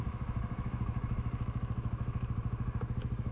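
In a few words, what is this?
motorcycle engine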